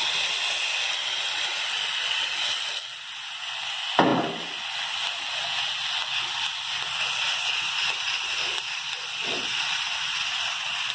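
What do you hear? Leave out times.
Seasoned strips of beef sizzling in hot oil in a nonstick frying pan, a steady hiss.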